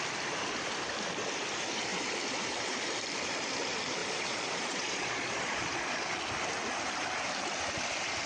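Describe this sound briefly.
Steady rushing of flowing floodwater.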